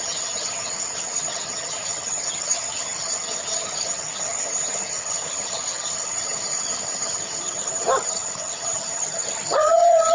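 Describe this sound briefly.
A steady, high chirring of insects runs throughout.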